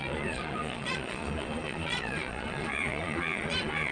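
Small caged pet birds calling: short chirps, with a quick run of several near the end.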